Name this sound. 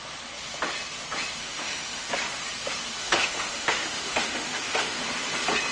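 steam locomotive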